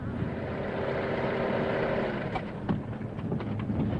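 A vehicle's drone, steady in pitch, swells to a peak about two seconds in and then fades, with a few sharp clicks near the end.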